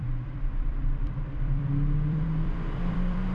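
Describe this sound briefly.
Mercedes-AMG A45's turbocharged four-cylinder engine heard under loud wind noise and rumble from the rough road surface.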